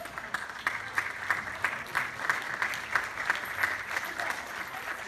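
Audience applauding: many hands clapping in a dense patter that starts suddenly, swells, and thins out near the end.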